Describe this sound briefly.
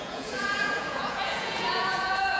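Handball game in an echoing sports hall: players and spectators shouting, with the ball bouncing on the court floor.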